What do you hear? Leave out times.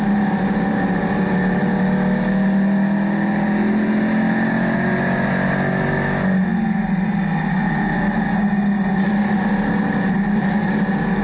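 Race car engine at racing speed, loud and steady, heard from inside the cockpit.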